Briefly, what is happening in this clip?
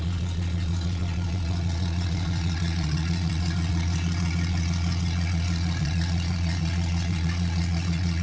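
Jeep Cherokee 4.0-litre straight-six engine idling while it warms up. The note is loud, low and steady, with no revving.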